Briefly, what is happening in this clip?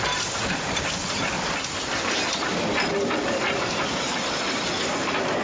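Narrow-gauge steam locomotive approaching and passing close by.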